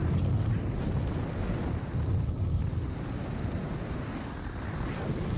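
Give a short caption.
Airflow rushing over the camera microphone of a paraglider in flight: a loud, steady, low buffeting rumble that rises and falls unevenly.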